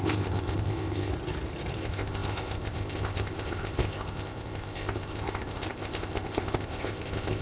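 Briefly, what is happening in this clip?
Used engine oil running in a steady stream from the sump drain hole and splashing into a drain pan, with a continuous pouring, spattering sound.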